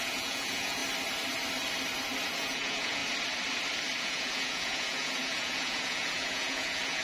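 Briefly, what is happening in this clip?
Band sawmill blade cutting lengthwise through a large teak log: a steady, unbroken sawing noise of blade in wood.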